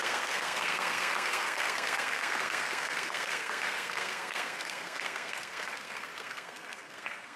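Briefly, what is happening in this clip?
Audience applauding steadily.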